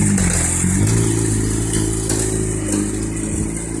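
Motorcycle engine revving as the bike pulls away, with a rise in revs about a second in, then running more steadily and fading as it rides off.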